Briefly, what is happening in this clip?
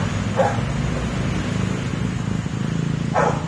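A dog barking.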